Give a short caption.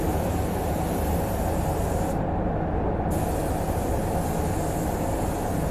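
Compressed-air paint spray gun hissing in long passes.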